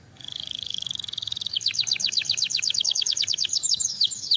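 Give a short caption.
Canary singing.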